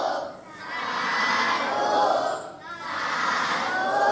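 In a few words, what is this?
children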